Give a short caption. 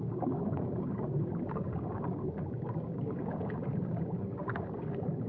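Aquarium water bubbling and gurgling.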